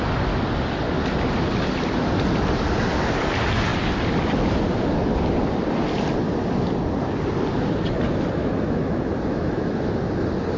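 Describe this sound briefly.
Ocean surf breaking and washing up over the sand, with wind buffeting the microphone as a steady low rumble.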